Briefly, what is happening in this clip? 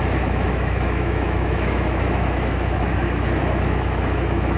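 A 1917 600-horsepower Snow gas compressing engine running steadily with a low, even hum as its huge flywheel turns.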